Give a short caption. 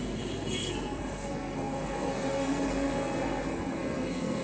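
Steady low rumble and hiss of background noise, like passing road traffic.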